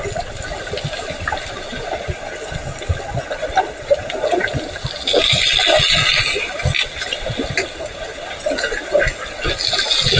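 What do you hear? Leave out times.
Muffled underwater water noise picked up inside an action camera's waterproof housing.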